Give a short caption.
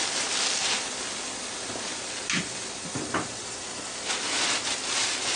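Red-marinated meat sizzling as it fries in a black skillet, the sizzle slowly growing quieter. Several short clatters of a utensil against the pan break through.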